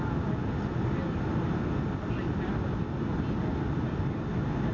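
Steady cabin noise inside a Boeing 757-200 airliner on approach: engine and airflow noise, heaviest in the low range, with flaps extended.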